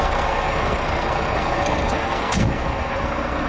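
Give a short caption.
Volvo FM 420 truck's diesel engine idling steadily.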